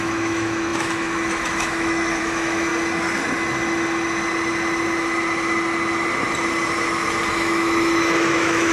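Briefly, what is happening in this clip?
Stainless-steel industrial drum vacuum cleaner running steadily: a constant motor hum over rushing air, with a few faint ticks.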